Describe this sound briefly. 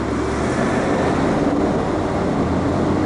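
Alstom Citadis Luas tram pulling away along the track.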